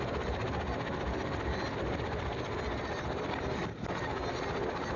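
Tractor running steadily close by, a constant low rumble. There is a short sharp crack about three and a half seconds in, and a momentary drop in the sound just after.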